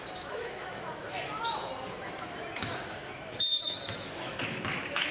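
Basketball game sounds in a gymnasium: a ball bouncing, sneakers squeaking on the hardwood and voices from the court and stands. About three and a half seconds in, a short, loud referee's whistle blast stops play.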